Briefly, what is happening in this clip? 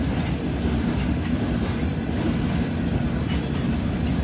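Freight train of empty rock cars rolling past at speed: a steady rumble of steel wheels on rail, with scattered clacks as the cars go by.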